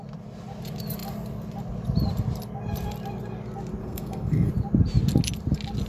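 A bunch of keys jangling and clinking as the keyring is pulled out and handled to open a padlock, the clinks coming in clusters and loudest in the second half.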